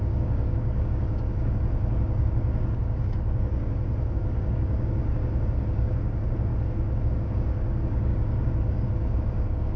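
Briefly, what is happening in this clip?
Semi truck's diesel engine and tyres at steady highway cruising speed, heard from inside the cab: an unchanging low drone with a faint steady whine above it.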